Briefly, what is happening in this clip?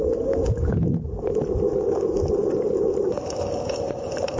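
Underwater sound picked up by a camera below the surface: a muffled steady hum and low rumbling, with scattered faint clicks throughout.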